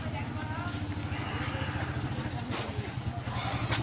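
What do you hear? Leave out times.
An engine running steadily, a low, even hum with a fine rapid pulse, with voices talking faintly in the background.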